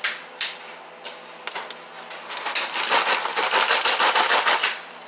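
Paper microwave bag crinkling with the puffed pork rinds rustling and crackling inside it as it is handled: scattered crackles at first, then a dense stretch of crinkling from about two and a half seconds in for roughly two seconds.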